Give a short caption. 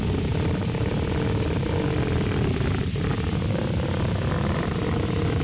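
Gorenoise: a loud, unbroken wall of heavily distorted noise with a deep rumble underneath and a steady drone held at one pitch.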